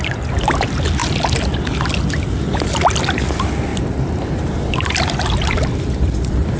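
Handling noise: clothing rustling against a body-worn camera, with a steady low rumble and scattered clicks and knocks of gear on a plastic kayak. The sharpest knock comes about two and a half seconds in.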